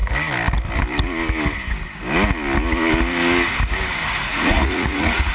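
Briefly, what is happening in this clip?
Motocross dirt bike engine revving up and down over and over as the rider works through the gears around the track, heard from on the bike with a steady low wind rumble on the microphone.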